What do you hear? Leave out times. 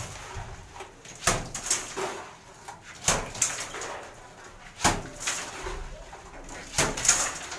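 Wet sand-cement mortar being flicked onto a lightweight concrete block wall as a splash coat, each throw landing with a sharp wet splat and a short spatter.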